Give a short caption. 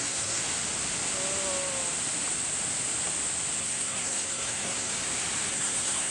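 Steady rushing noise of a tall waterfall, about a 50 m drop, pouring into its plunge pool and heard across the gorge. A steady high hiss lies over it.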